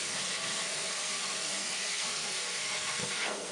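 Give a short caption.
Cheap 40 amp plasma cutter cutting thin stainless steel sheet: a loud, steady hiss of the air and arc at the torch.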